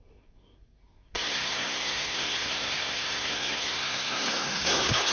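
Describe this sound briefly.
Small quadcopter drone's motors and propellers buzzing steadily in a small room.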